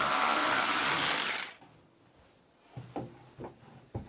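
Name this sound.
jigsaw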